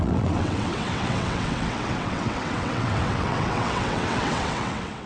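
Road traffic noise: a vehicle's tyre hiss swelling as it approaches, then cut off suddenly near the end.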